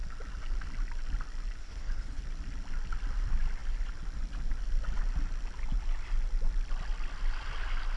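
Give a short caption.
Kayak paddle strokes: blades dipping and pulling through the water at an uneven pace, with splashing and water washing past the hull, over a steady low rumble.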